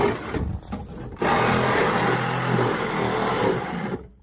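Reciprocating saw cutting through a car's sheet-metal floor pan, running steadily from about one and a half seconds in and stopping near the end, after a brief loud burst at the start.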